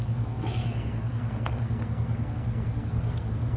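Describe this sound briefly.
Steady low mechanical hum, unchanging throughout.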